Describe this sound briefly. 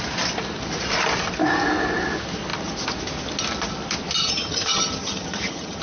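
Clicks, knocks and light clatter of a Veteran Sherman electric unicycle's battery packs, wiring and plastic shell being handled and fitted together.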